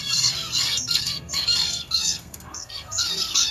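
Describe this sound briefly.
Zebra finches calling.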